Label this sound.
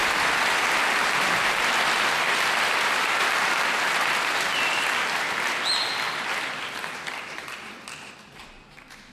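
applause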